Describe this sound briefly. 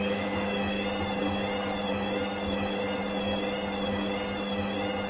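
Hoover Dynamic front-loading washing machine with its drum spinning at a steady speed.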